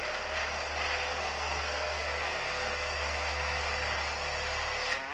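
Ghost box (spirit box) radio putting out a steady hiss of static with a low hum underneath. A brief voice fragment comes through near the end.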